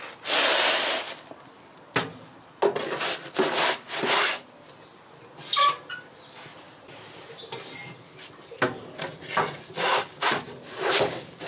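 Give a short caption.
Pizza peel scraping and sliding over the oven's stone floor as the pizza is turned and drawn out: a run of short rasping scrapes.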